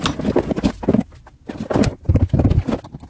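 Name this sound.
tool handling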